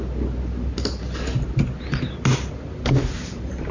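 A computer mouse clicking several times, the clicks under a second apart, as buttons are pressed on an on-screen calculator. The loudest click comes a little past halfway. The last click is followed by a short soft hiss.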